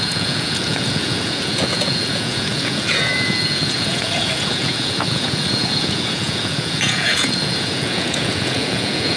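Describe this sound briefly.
Steady rushing of a mountain valley stream.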